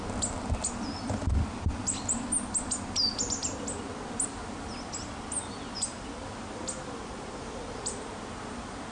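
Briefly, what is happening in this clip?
Coal tits calling.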